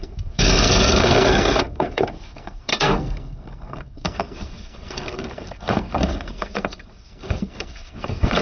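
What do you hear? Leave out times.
Plastic heater and blower box being worked loose from a truck's firewall by hand: irregular knocks, clunks and rattles of plastic against sheet metal.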